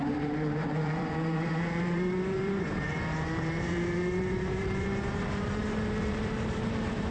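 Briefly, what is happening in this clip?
Rotax DD2 kart's 125 cc two-stroke engine heard onboard at racing speed.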